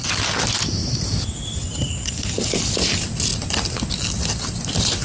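Dry leaf litter rustling and crackling under hands, with scattered light clicks and snaps, as a red bolete mushroom is cut with a small knife and picked from the forest floor.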